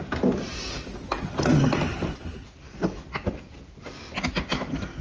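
Wooden chair frame knocking and clicking as a new stretcher's tenons are worked into the mortises of the loosened chair legs: a string of irregular knocks, the heaviest about one and a half seconds in, with a quick cluster of clicks near the end.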